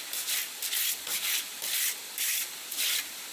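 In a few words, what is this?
woodworking tool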